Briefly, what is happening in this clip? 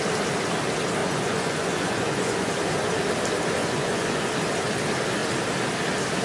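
Steady rain falling, an even hiss of water with no let-up.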